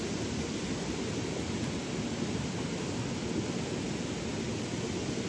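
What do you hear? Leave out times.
Steady rush of a stream's water flowing over rocks, an even noise with no breaks.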